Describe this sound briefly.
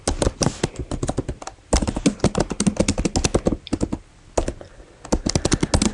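Rapid typing on a computer keyboard in several long bursts, with short pauses between them.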